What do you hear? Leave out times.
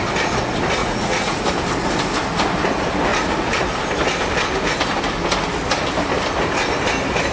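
Steam-hauled passenger train behind NSW C38 class Pacific 3830 running past and away.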